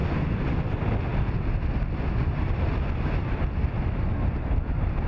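Wind buffeting the microphone: a loud, steady low rumble with a hiss over it.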